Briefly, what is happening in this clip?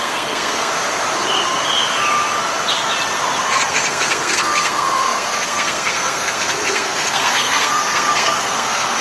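Birds chirping in short, scattered calls over a steady background hum of outdoor ambience.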